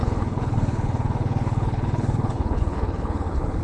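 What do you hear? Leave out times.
A 2010 Royal Enfield Classic C5's single-cylinder engine running under way.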